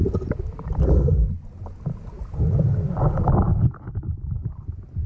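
Muffled water sloshing and splashing around a camera in a waterproof housing as a spearfisher moves through shallow water, with small knocks and two louder surges.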